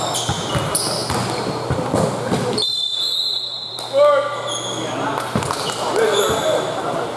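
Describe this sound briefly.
Basketball being dribbled and sneakers squeaking on an indoor gym court.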